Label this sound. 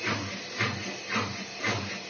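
cat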